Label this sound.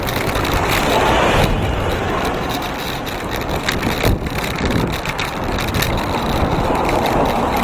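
vehicle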